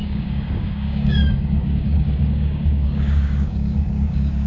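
Boat engine idling steadily with a low, pulsing rumble, while gulls give short falling calls at the start and about a second in.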